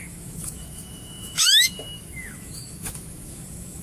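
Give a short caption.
Olive-backed sunbird (kolibri ninja) singing.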